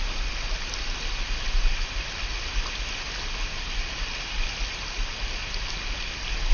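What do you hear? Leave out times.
Shallow river flowing over rocks in a riffle: a steady rush of running water.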